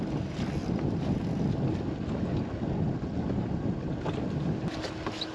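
Wind buffeting the microphone on an open boat, a dense low rumble with a faint steady hum underneath and a few light ticks near the end.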